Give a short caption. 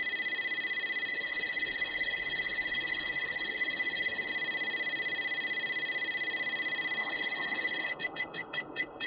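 Escort Max radar and laser detector sounding a steady, high, continuous alert tone.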